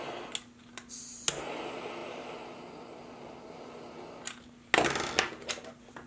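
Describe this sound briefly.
Butane torch lighter clicked on a few times.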